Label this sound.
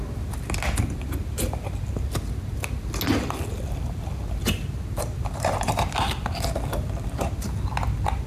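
slime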